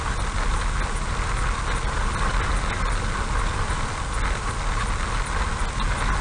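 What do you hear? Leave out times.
Steady engine and tyre noise of a car driving slowly on an unpaved dirt road, heard from inside the cabin, with a few faint ticks.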